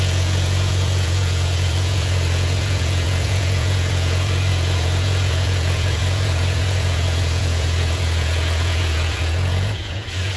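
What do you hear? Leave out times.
Straight-piped Farmall Super M four-cylinder tractor engine running the sawmill, loud and steady.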